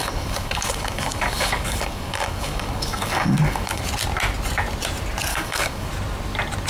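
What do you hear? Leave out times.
Scattered light clicks and plastic taps as a 35mm film cassette is seated in the open film chamber of an Olympus IZM300 compact camera and the film leader is pulled across to the take-up spool.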